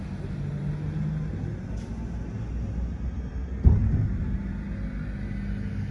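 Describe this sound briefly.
Motor vehicle engine running on the street, a steady low hum that shifts slightly in pitch.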